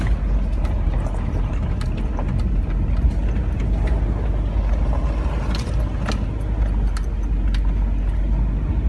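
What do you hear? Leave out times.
Inside a 4x4's cabin while driving slowly on a dirt track: a steady low rumble of engine and tyres.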